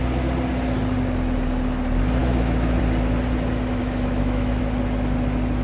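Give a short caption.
2016 Chevrolet Corvette Stingray's 6.2-litre V8 idling and being revved several times, each rev rising and falling in pitch.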